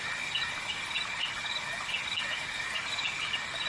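Night insects, crickets chirping: short high chirps repeating every fraction of a second over a steady high-pitched trill.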